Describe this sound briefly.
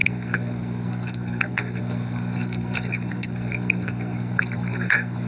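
A cat crunching dry kibble, with irregular crunches and sharp clicks, a few much louder than the rest, over a steady low hum.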